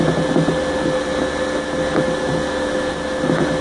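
Slow, faint footsteps with a few soft knocks over a steady electrical hum.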